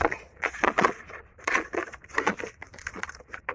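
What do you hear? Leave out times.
Irregular scuffing and rustling as someone moves through a strawberry field, with footsteps in wet mud.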